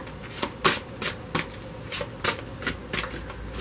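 A deck of large tarot cards being shuffled by hand: a quick, uneven run of soft card slaps, about three a second.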